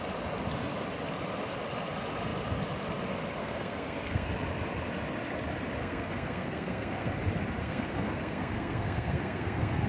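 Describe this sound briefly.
River water rushing steadily over a small rocky rapid.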